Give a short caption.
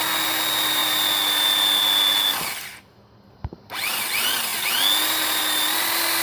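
Handheld electric drill boring into a wooden strip.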